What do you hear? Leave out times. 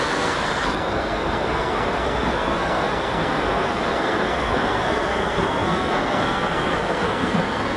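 Water pouring over a river weir and its fish ladder: a loud, steady rushing.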